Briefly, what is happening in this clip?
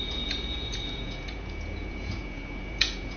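Someone eating rice and fish curry by hand from a steel plate: fingers mixing and scooping food and chewing.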